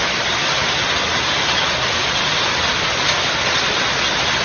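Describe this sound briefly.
Heavy rain falling steadily onto corrugated metal roofs, a continuous even hiss with no breaks.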